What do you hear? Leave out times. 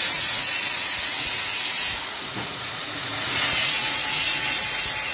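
Handheld angle grinder cutting into a steel exhaust pipe, a loud, high hiss.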